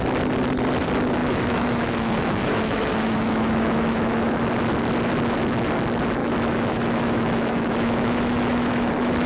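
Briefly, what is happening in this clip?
Onboard sound of a radio-controlled biplane in flight: loud wind rush over the microphone with the motor and propeller's steady drone.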